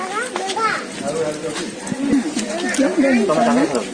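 Several people talking, with higher voices of women or children among them, louder over the last second.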